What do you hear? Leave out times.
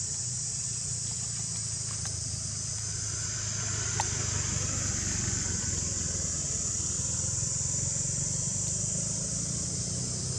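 Steady outdoor background: a continuous high-pitched hiss over a low rumble, with a couple of faint clicks.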